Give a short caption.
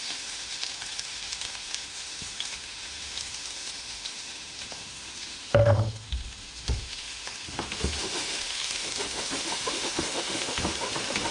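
Sliced onions sizzling in hot oil in a frying pan.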